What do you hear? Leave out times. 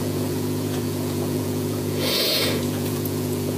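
A steady low hum.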